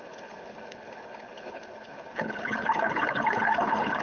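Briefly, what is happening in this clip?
Underwater sound of a scuba diver exhaling through the regulator.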